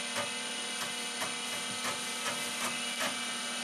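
Amiga 2000 disk drives at work: a steady hum with regular ticks, about two and a half a second, as the drives seek while reading. The hum comes partly from an old MFM hard disk that is very loud and failing with read-write errors.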